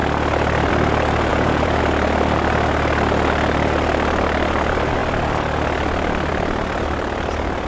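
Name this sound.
aircraft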